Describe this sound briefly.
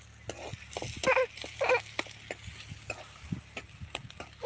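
Metal spoon stirring and scraping a metal kadai of onions and green chillies frying in oil, with a low sizzle and repeated short clicks of the spoon against the pan.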